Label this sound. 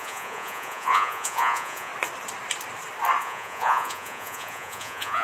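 dog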